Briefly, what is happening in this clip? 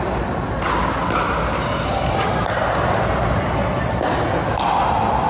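Pickleball paddles striking the plastic ball in a rally.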